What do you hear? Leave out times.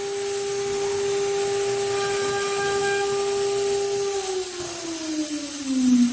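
CNC router's 3 kW water-cooled spindle running at a steady high-pitched whine while its bit carves a relief into a wood panel, over a steady cutting hiss. Late on, the whine slides down in pitch.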